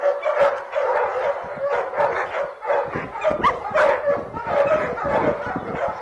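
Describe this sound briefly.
Dogs barking and yipping without a break, many short barks overlapping one another.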